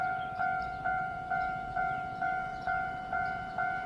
學進路, 五結鄉二結村 - Near the railroad tracks
At railroad crossing, Near the railroad tracks, Traffic Sound, Trains traveling through
Zoom H6 MS+ Rode NT4